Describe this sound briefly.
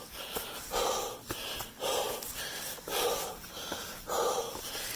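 Heavy breathing of a hiker climbing a steep rocky trail.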